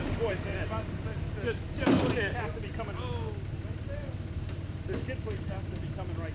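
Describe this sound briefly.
Off-road Jeep engines idling.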